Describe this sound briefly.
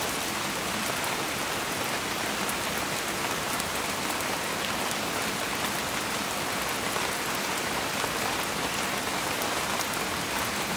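Steady rushing of a river flowing over rocks, an even hiss of water.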